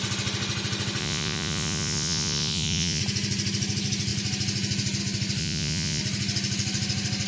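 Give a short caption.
Irrigation water-pump engine running steadily, a low, even drone that does not change.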